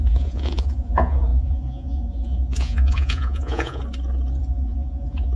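Thick fig leaf oil pouring in a thin stream into a glass bottle, with a soft liquid trickle and squish. A single sharp click comes about a second in, over a steady low hum.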